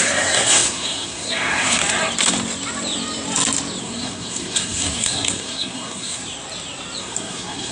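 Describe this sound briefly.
Small birds caught on bird-lime sticks fluttering their wings in short rustling bouts.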